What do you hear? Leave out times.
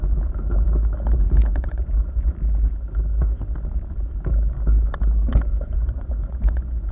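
Mountain bike riding over rough gravel and broken concrete: a constant low rumble of the shaken camera and wind on its microphone, with frequent irregular clicks and rattles from the tyres and bike over loose stones.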